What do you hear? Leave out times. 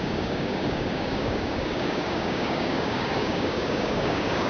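Ocean surf breaking and foam washing through the shallows, a steady rush of water, with wind buffeting the microphone.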